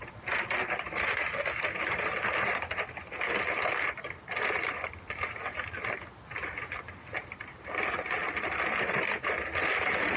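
Butcher paper crinkling and rustling as it is folded and wrapped around meat, in two long stretches, followed by a single sharp knock near the end.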